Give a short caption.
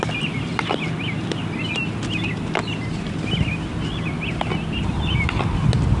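About eight sharp smacks at irregular intervals, fitting a baseball popping into leather gloves during fielding and throwing drills.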